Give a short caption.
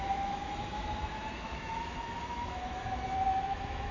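Class 72 electric multiple unit pulling out and accelerating away: its traction motors give a whine that rises in pitch in several steps, over a low rumble.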